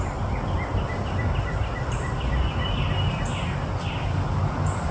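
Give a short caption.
Birds calling in the trees: clusters of quick chirps coming in short runs.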